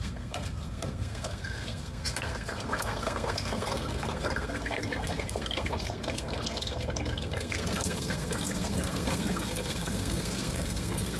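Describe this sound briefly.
Diesel fuel draining in a thin steady stream from the opened petcock valve at the bottom of a truck's fuel filter into a catch pan.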